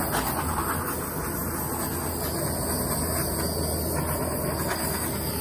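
Handheld butane torch flame hissing steadily as it is played over wet acrylic paint, bringing up cells in the white.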